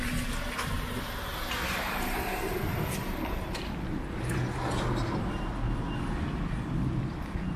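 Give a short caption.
Street traffic with car and truck engines running close by: a low, steady engine hum over a continuous rumble.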